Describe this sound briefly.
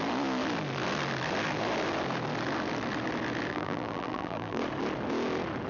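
Yamaha YZ450F four-stroke single-cylinder motocross engine under hard riding, heard close from a helmet camera. It revs up and down repeatedly as the throttle is opened and rolled off.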